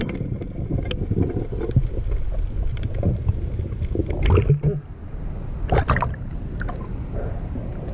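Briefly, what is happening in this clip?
Muffled water sloshing and gurgling around the camera on a spearfishing dive, mostly low-pitched, with scattered clicks and knocks.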